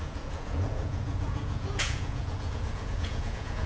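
Steady low background rumble, with one sharp click about two seconds in and a couple of faint ticks near the start.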